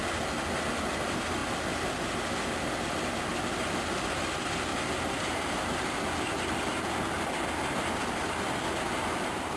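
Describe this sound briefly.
Nordberg mobile crusher running as it crushes brick and concrete demolition rubble: a continuous loud clattering rumble over its diesel engine.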